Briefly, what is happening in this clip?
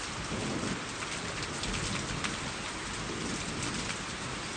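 Steady rain falling.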